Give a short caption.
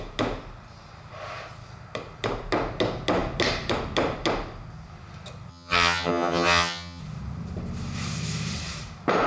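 Small hammer tapping on the cast-iron body of a Wilton Bullet vise, working at a stuck pin. It strikes a few single taps.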